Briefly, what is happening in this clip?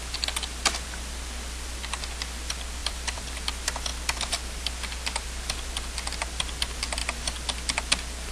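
Computer keyboard being typed on, with irregular clusters of key clicks over a steady low hum.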